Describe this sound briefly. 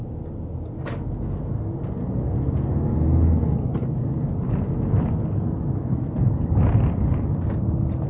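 VW Caddy 2.0 TDI four-cylinder diesel engine heard from inside the cabin while driving in town.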